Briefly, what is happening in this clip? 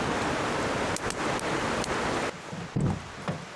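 Steady rush of a creek with sharp pops from a crackling wood campfire.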